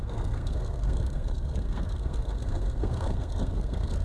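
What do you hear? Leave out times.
Car engine and tyre noise heard from inside the cabin while driving on a snow-covered road: a steady low rumble.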